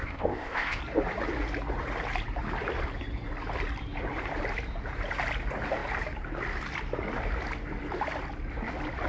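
Footsteps wading through floodwater in a street, the water sloshing and splashing at each stride.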